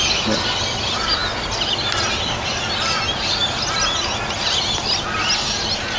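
A chorus of birds calling, with many short, overlapping chirps and warbles over a steady outdoor background hiss. There is a single sharp click about two seconds in.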